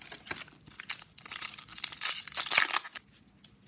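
Foil wrapper of a 2002-03 Upper Deck Series 2 hockey card pack crinkling and tearing as it is handled and opened. The loudest rustling comes in the middle, then it dies down near the end.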